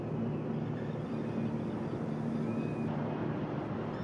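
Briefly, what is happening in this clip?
Harbour ambience: a steady low machinery hum over a continuous background rush, with small birds chirping on and off through the first part.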